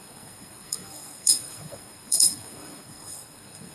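A few sharp, short clicks over a quiet room: a faint one about a second in, a louder single click about one and a half seconds in, then a quick double click just after two seconds.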